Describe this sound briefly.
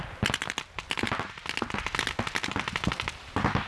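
Paintball markers firing long, rapid strings of shots, a dense continuous rattle.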